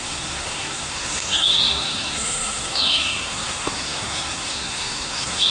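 Small songbirds singing short, high chirping phrases that step down in pitch, three times. The last phrase, near the end, is the loudest. A single faint click comes just after the start, over a steady low background hiss of the woods.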